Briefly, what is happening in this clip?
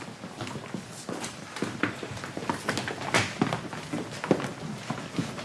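Storage boxes being handled and stacked.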